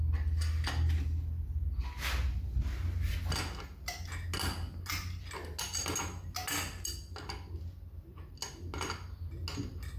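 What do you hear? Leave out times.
Irregular metallic clicks and clinks of a steel spanner against a chrome angle stop valve and its fitting as the connection is tightened, some taps ringing briefly.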